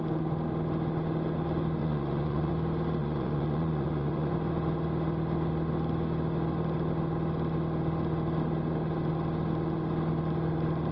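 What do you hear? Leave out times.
Light single-engine airplane's piston engine and propeller at takeoff power, a loud steady drone heard from inside the cockpit during the takeoff roll and climb-out.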